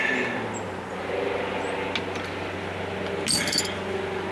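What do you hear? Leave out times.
Sharp clicks of flint pieces knocking together as a freshly struck flake and the biface are handled.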